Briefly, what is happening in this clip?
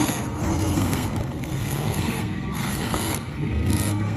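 Demolition derby cars' engines revving hard in short bursts, the pitch swinging up and down, over the steady rumble of several engines running at once.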